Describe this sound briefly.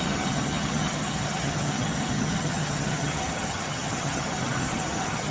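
Rainforest insect chorus at dusk.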